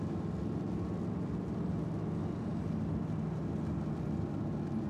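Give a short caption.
Car engine and tyre noise heard from inside the cabin, driving at a steady pace on a wet road.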